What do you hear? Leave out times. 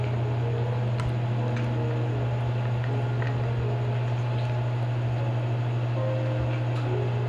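A steady low hum runs throughout. Over it come faint, irregular crunching clicks of a cat chewing dry kibble from a stainless steel bowl.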